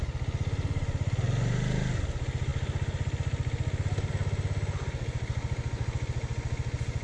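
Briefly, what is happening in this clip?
Bajaj Dominar's single-cylinder engine heard from on the motorcycle, running at low speed with the revs rising and falling several times.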